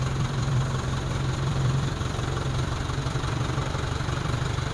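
Backhoe loader's diesel engine running steadily at low speed as the machine creeps forward, a constant low drone that eases slightly about two seconds in.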